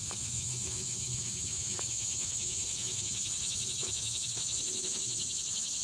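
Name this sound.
insects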